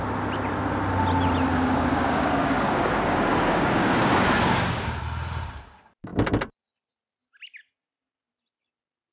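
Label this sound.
car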